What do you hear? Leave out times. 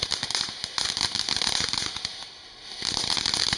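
TNT Purple Rain fountain firework spraying sparks with a hissing rush and dense crackling.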